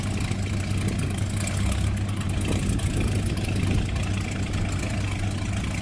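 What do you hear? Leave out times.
Inboard engine of an antique wooden runabout idling with a steady low hum as the boat motors slowly through the harbor.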